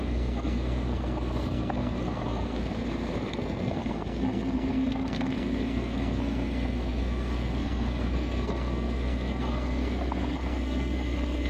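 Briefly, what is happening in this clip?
Car engine and tyre noise on a wet road, heard from inside the cabin: a steady drone with a low rumble, its pitch drifting slightly up and down with speed.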